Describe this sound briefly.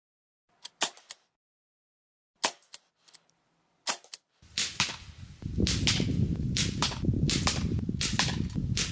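Sig Sauer MPX .177 semi-automatic pellet rifle running on high-pressure air, firing sharp shots. A few spaced single shots come first.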